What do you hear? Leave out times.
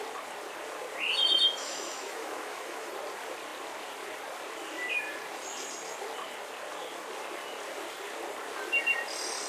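Waterfall rushing steadily.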